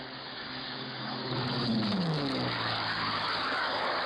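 An engine passing at speed: its pitched note falls about two seconds in while a rushing noise swells and then stays loud.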